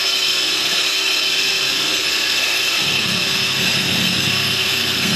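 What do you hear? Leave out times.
A few light clicks.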